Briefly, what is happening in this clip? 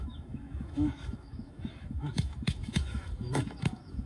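Scuffling in dry grass as a small crocodile is pinned under a wooden pole and grabbed by hand. Several sharp knocks come through it.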